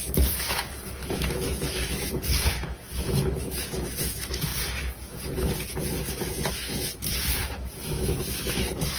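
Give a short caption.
Hands squeezing and crumbling dry baking soda powder: faint, soft, irregular crunching and rubbing, with a few small clicks.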